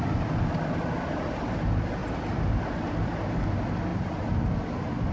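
1955 Fargo truck cruising on the highway, heard from inside the cab: a steady low engine drone mixed with road and wind noise.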